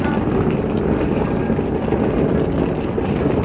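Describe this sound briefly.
Hard plastic wheels of rolling suitcases running over rough asphalt: a loud, steady, gritty rumble.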